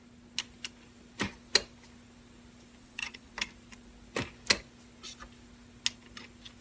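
300 Blackout brass cases clicking against the steel shell plate of a Dillon 1050 progressive reloading press as they are set into its stations by hand: about a dozen sharp clicks at irregular intervals, over a faint steady hum.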